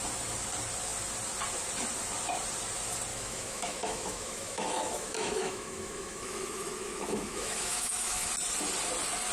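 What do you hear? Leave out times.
Diced bottle gourd and chana dal sizzling in a metal kadai as the gourd gives off its water, while a metal spoon stirs and scrapes against the pan with frequent clicks.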